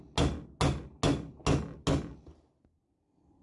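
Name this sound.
hammer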